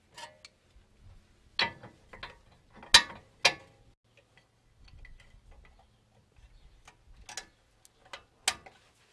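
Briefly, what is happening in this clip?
Metal clinks and knocks of brake parts and hand tools being handled while a new slotted brake disc is fitted onto the wheel-hub studs and the caliper mounted. It comes as a string of sharp, irregular clanks, some loud, with brief pauses.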